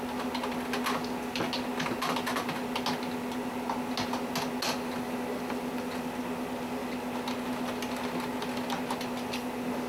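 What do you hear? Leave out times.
Keystrokes on a computer keyboard, coming in scattered runs of clicks with pauses between, over a faint steady hum.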